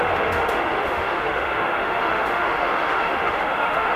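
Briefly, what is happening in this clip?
Long freight train running past.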